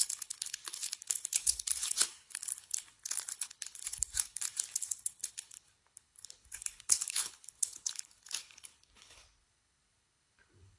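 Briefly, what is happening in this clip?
Thin clear plastic piping bag crinkling and rustling as it is handled and squeezed to push soft clay out, in irregular bursts with short quiet gaps.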